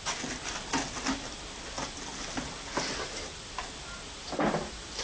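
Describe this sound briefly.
Cardboard box being opened and handled.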